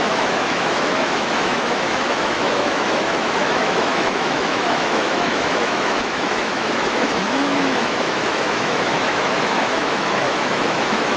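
Floodwater rushing, a steady noise that stays even throughout.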